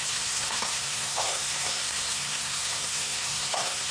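Chicken pieces with ginger and lemongrass frying in a pan, a steady sizzling hiss.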